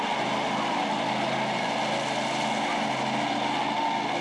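Pickup truck engine running at a steady, unchanging pitch.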